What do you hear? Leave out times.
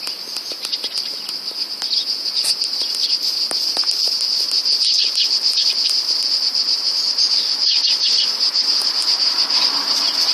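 Insects chirring outdoors in one steady, high-pitched drone. Short scratching clicks sound over it as a kitten's paws dig in dry dirt.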